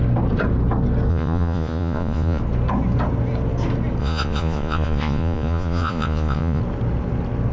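Boat engine running with a steady low hum, with a few short, higher sounds about halfway through.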